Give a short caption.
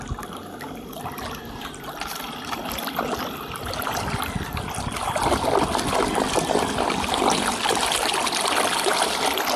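Water churning and gurgling in the prop wash of a Watersnake 18 lb-thrust 12-volt electric trolling motor driving a small boat, steady but rising and falling in loudness.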